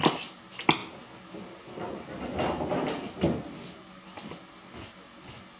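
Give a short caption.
An interior door being handled in a small room.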